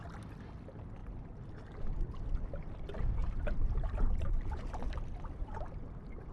Vistula perspective, Kraków, Poland - (744) Water Atmosphere
Recording of an atmosphere on a windy day from the perspective as close to the river as possible (excluding hydrophones options...). Easter Monday afternoon.
Recorded with Tascam DR100 MK3.